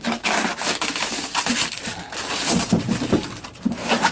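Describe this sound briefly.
Clear plastic wrapping crinkling and rustling as it is worked off a resin 3D printer's cover, in a steady run of crackles.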